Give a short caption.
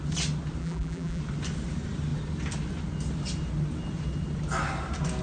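A steady low room hum with scattered light clicks and knocks at irregular times, from an aluminium walker and a wheeled IV pole being moved along in short steps.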